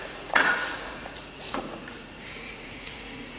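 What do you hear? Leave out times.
Irregular knocks and taps on a hard surface, about a dozen of them, unevenly spaced.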